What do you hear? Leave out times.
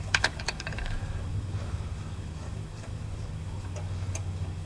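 Light metallic clicks and taps of a ratchet, socket extension and spark plug socket being worked onto a spark plug deep in an engine bay.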